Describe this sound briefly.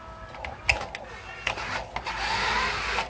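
Small electric drive motors and servos of a radio-controlled Caterpillar wheel loader whining in short bursts that rise and fall in pitch as it drives and moves its bucket in sand.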